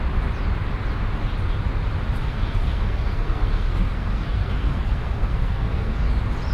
舊社公園, Beitun Dist., Taichung City - Walking in the park
Walking in the park, Traffic sound, Site construction sound, Bird call, Binaural recordings, Sony PCM D100+ Soundman OKM II
Beitun District, Taichung City, Taiwan, 1 November 2017, ~15:00